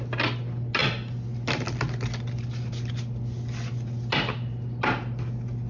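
A deck of round tarot cards being handled and knocked against a wooden desktop: about six sharp knocks, the loudest two close together about four and four and a half seconds in. A steady low hum runs underneath.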